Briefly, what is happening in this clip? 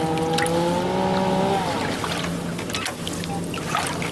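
Kayak paddling: the double-bladed paddle dipping and pulling through calm water.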